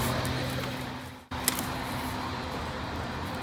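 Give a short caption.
Packing tape being peeled off a cardboard shipping box and the flaps pulled open.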